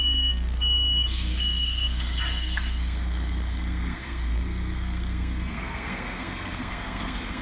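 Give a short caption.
Inside a Solaris Urbino 12 city bus.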